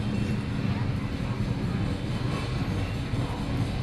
Daye Rd., Beitou Dist. - festival
Community Carnival festival, Eastern traditional temple percussion performances form, Western-style combat performance teams
Taipei City, Taiwan, 3 November 2013, 13:22